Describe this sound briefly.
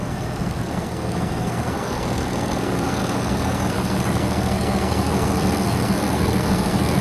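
International 1066 tractor's turbocharged diesel engine running at a steady idle.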